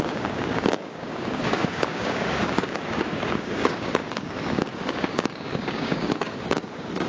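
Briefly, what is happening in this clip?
Many fireworks and firecrackers going off across a city at once: a continuous, overlapping mass of bangs, pops and crackling that never lets up.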